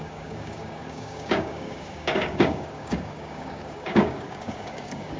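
A bull moose carcass being dragged by rope onto a flatbed trailer, knocking against the metal ramp in about five sharp clunks, the loudest a little over three and a half seconds in, over a steady low hum.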